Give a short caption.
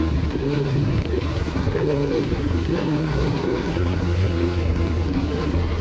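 Yamaha Ténéré 700's parallel-twin engine running on the move.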